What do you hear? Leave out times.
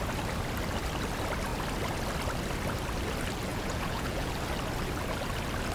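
Steady, even rushing noise, the unchanging masking sound bed of a subliminal affirmation track.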